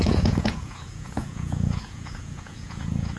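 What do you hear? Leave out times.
Tabby cat purring faintly in slow, even in-and-out pulses, close to the microphone.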